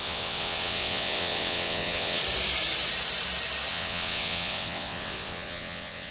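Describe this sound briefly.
Kitchen tap running steadily into a pot of water with leafy greens in it, a constant rush of water.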